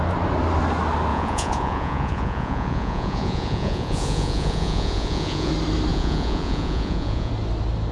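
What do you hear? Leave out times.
Road traffic: motor vehicle engines running and passing.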